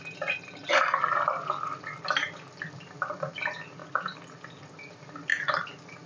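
Chopped onion dropped into hot oil in a steel pot, setting off a burst of sizzling about half a second in, then a steady spitting crackle of frying. A second burst comes near the end as ginger-garlic paste goes into the oil.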